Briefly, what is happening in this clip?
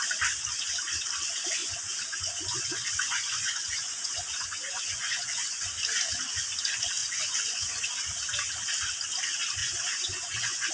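Water dripping and trickling from a mossy rock overhang into a shallow pool. It makes a steady splashing hiss over a continuous patter of many small drops.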